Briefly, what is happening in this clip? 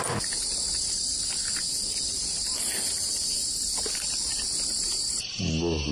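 Steady high-pitched chorus of crickets or similar insects.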